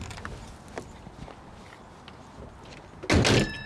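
A few faint clicks, then one loud thunk of the 1962 Ford Galaxie 500's steel car door shutting a little over three seconds in, followed by a brief metallic ringing.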